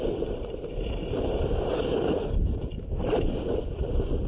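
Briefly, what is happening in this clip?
Skis scraping and sliding over snow in a run of turns.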